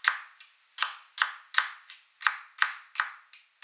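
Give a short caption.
Kitchen knife striking a bamboo cutting board.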